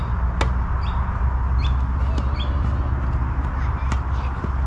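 Tennis balls struck by racquets in a doubles rally: sharp pops about half a second in and a louder one near the end, with fainter hits in between. Short bird calls chirp now and then over a steady low rumble.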